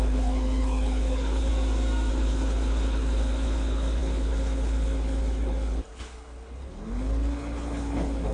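The engine of a SnoBear tracked ice-fishing vehicle running, with a steady low drone. It drops off about six seconds in, then rises in pitch as it revs.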